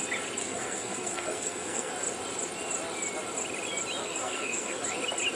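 A high insect trill pulsing steadily about three times a second, with scattered short chirps and whistles of small birds.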